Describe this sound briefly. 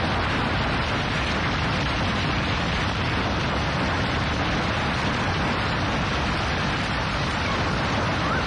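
Steady noise of a Thames Clipper river boat under way: engine drone mixed with rushing water and wind buffeting the microphone.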